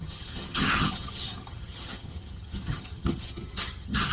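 Heavy, dense curtain being pulled and adjusted on its ceiling rail: a rustling swish of fabric about a second in, then a few shorter swishes and clicks near the end.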